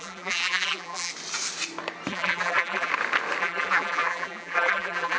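A hand salt grinder twisted in a few short scratchy grinding strokes, putting sea salt onto popcorn. From about two seconds in, air-popped popcorn is tossed in a plastic bowl, a dense rustling crackle of many light pieces.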